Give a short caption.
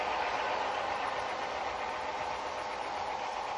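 HO scale model train running along the layout track, a steady mechanical running sound with a strong mid-pitched hum.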